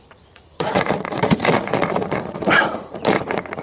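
A rapid, irregular run of clicks and knocks that starts about a second in, after a near-quiet moment.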